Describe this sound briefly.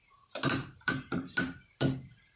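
Safety razor rapped against the rim of a rinse bowl.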